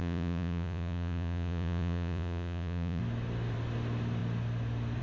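Cessna 310's twin piston engines and propellers droning steadily in the cockpit in cruise, a constant low hum with no change in pitch.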